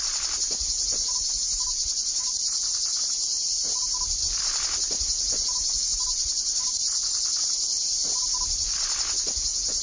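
A steady, high-pitched chorus of insects, a continuous shrill buzz without pause, with a low irregular rumble underneath.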